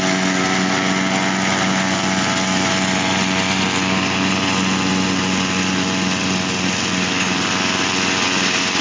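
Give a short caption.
Ride-on lawn mower's engine running steadily under mowing load, its level slowly falling as the mower moves away.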